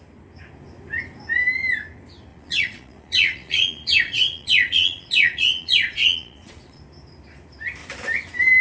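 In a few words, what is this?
songbird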